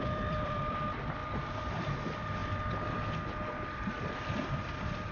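Boat engine running with a steady low rumble and a steady whine over it, with wind buffeting the microphone.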